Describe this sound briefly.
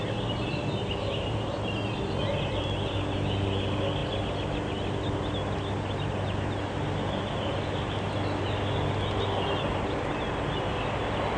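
Outdoor ambience: a steady low hum under a constant background of faint, busy chirping.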